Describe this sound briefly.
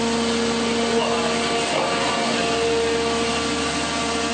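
Machinery running steadily: an even hiss under several constant humming and whining tones that fade in and out a little, without stopping.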